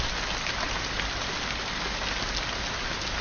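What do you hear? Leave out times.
Steady rain sound: an even hiss with scattered small drop ticks and a constant low rumble underneath, used as the cover track of a subliminal audio.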